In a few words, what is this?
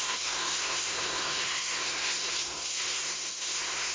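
air blow gun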